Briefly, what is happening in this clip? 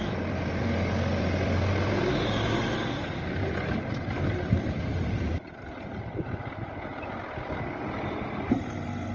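JCB backhoe loader's diesel engine running, with other heavy vehicle engines.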